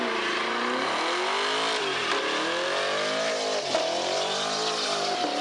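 Sixth-generation Chevrolet Camaro doing a burnout: the engine revs up and down again and again, about once a second, over the hiss of the spinning rear tyres. Near the end the revs hold steady.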